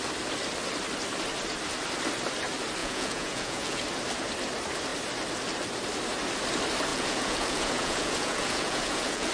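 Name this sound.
rain sound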